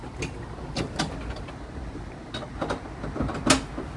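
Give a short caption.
1896 Brownell open wooden streetcar running on its track: irregular clicks and knocks from the wheels and the wooden body over a low rumble.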